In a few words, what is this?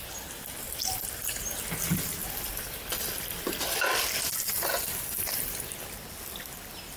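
frying oil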